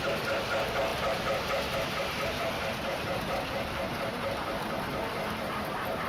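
O-gauge model trains running on three-rail track: a steady, loud rumble and whine from the locomotives' motors and the wheels on the rails.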